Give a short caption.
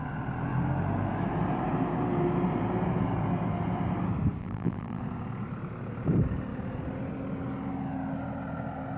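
Case JX75C tractor's diesel engine running and revving up and down in long swells as its front loader lifts and dumps manure into a trailer.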